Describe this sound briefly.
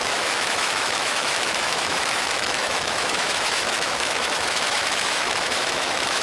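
Steady wind rush over a motorcycle-mounted camera's microphone at road speed, with the Suzuki SV650's V-twin engine faintly underneath.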